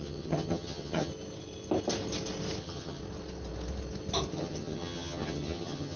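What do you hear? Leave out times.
A few sharp knocks and clicks of a spatula and a metal sieve against a glass mixing bowl as flour is stirred and sifted, over a steady faint hum.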